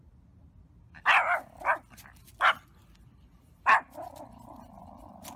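A small Pomeranian barking: four short, sharp barks about a second apart, then a longer drawn-out sound lasting about a second and a half.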